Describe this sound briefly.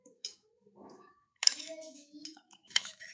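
A utensil clinking and scraping against a bowl as thick cream is poured out over fruit.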